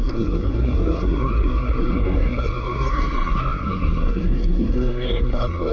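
BMW car driven hard through a corner, heard from inside the cabin: steady engine and road rumble with tyres squealing in long, wavering tones.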